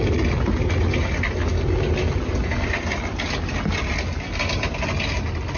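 Steady rain falling, with a few scattered drips ticking nearby and a constant low rumble underneath.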